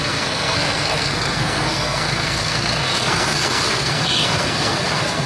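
Steady rumble of road traffic with engines running, and a brief high beep about three and a half seconds in.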